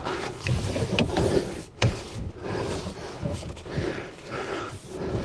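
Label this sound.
conduit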